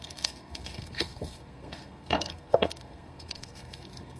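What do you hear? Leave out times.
A cardboard mailer being pulled open by hand and plastic card sleeves handled: scattered rustling and tearing, with a few sharper taps and knocks against the desk.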